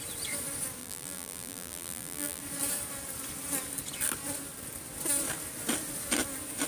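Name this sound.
insects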